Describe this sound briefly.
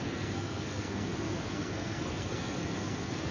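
Steady low rumbling background noise inside a supermarket, with no distinct events.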